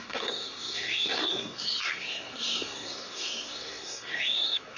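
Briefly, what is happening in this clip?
Superb starlings (Spreo starlings) calling.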